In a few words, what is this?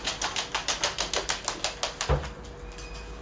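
pet claws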